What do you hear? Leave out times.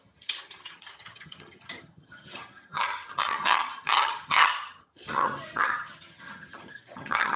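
Black Labrador puppy barking.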